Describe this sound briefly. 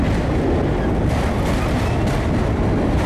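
Freight train of enclosed autorack cars rolling past close by: a loud, steady rumble of steel wheels on rail.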